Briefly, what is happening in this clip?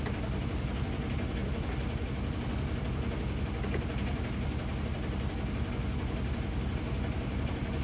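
Steady machine hum, like a motor running continuously, holding several fixed low tones.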